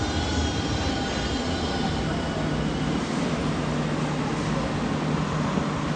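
Tokyo Metro Ginza Line 1000-series subway train arriving on the far track and braking to a stop: steady wheel and running noise with thin high whining tones that fade out by about halfway. A steady low hum comes in about one and a half seconds in, and the noise drops off at the very end.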